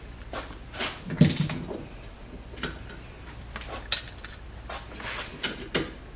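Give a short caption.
Scattered light metallic clicks and taps of tools and small engine parts being handled.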